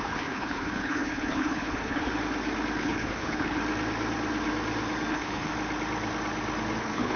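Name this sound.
tractor engine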